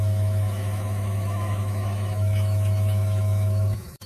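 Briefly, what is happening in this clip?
Pillar drill and shop vacuum running together while a 22 mm bit bores into plywood.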